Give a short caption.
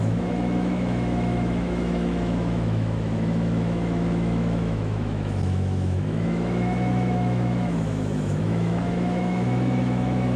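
Engine of a small ride-on manure scraper running steadily as it pushes its blade along the slatted cowshed floor. The engine note drops and climbs back a few times.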